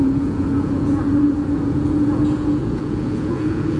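Steady, loud apron noise from a Boeing 787 being pushed back by a tow tug: a low rumble with a humming tone that rises slightly in pitch and cuts off about three seconds in.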